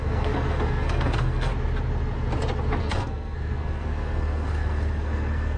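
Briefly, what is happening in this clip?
Diesel truck engine idling steadily, with scattered sharp clicks and knocks over it.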